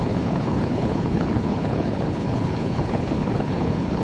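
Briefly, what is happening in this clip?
Microlight trike in level cruise: its engine and rear pusher propeller drone steadily, mixed with a constant rush of wind at the wing-mounted camera, with a faint steady tone above the noise.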